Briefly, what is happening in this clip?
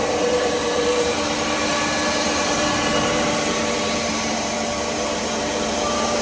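Steady whirring hum of running electric machinery, with a few constant low tones held throughout.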